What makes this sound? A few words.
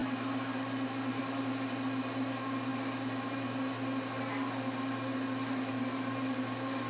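electric motor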